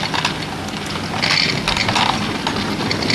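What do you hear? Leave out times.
Fold-up kick scooter rolling on asphalt, its small wheels making a steady rumble.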